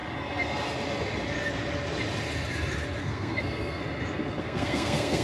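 Intermodal freight cars of a BNSF train, loaded with highway trailers and containers, rolling past: a steady rumble of steel wheels on rail with a faint thin tone running through it, a little louder in the last second.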